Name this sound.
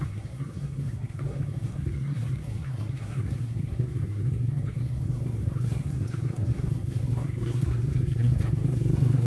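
engine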